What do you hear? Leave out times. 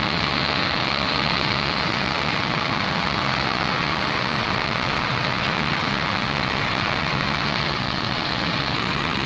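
Farm tractors in a slow convoy driving past, their diesel engines running steadily together with tyre and traffic noise.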